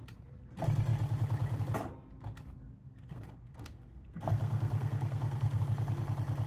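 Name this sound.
sewing machine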